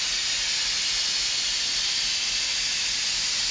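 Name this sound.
hiss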